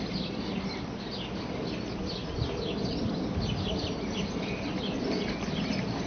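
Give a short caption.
Small birds chirping in quick, repeated short calls over a steady low outdoor rumble.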